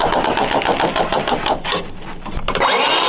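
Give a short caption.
DeWalt cordless circular saw cutting a grooved ceiling panel.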